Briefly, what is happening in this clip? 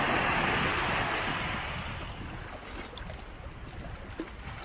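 Sea waves breaking and washing in over a steady low rumble.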